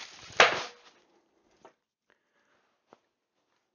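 Clear plastic watch pouch crinkling as a metal-bracelet watch is pulled out of it, with one sharp rustle about half a second in, then a couple of faint clicks.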